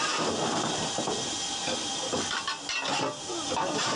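Steady hiss of steam in the engine compartment of GWR steam railmotor No.93, with a few sharp metallic clanks as a long iron fire tool is worked at the floor beside the boiler.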